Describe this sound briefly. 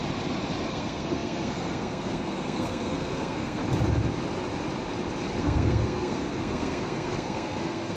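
Steady road and engine noise inside a Toyota van's cabin at highway speed.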